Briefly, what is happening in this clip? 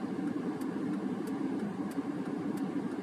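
Car engine and road noise heard inside the cabin.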